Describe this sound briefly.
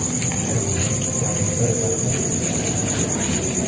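A steady, high-pitched insect trill, like a cricket's, running on without a break.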